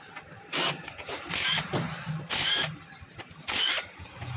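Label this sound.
cordless drill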